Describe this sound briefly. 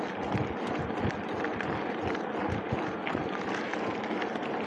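Mountain bike rolling along a cracked asphalt path: a steady rush of tyre and riding noise with frequent small rattles and clicks from the bike, and two louder knocks late on.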